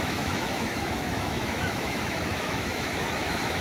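Sea surf breaking on a sandy beach: a steady, continuous rush of waves with a low rumble.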